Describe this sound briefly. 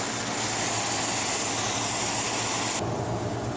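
Loud, steady hiss of a cutting torch on a track-mounted carriage.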